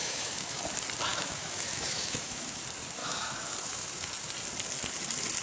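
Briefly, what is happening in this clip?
Open wood fire crackling and hissing under a whole fish grilling over the flames: a steady hiss with scattered small crackles.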